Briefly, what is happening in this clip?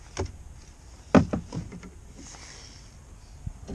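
Sharp knocks and thumps of fishing gear against a small boat.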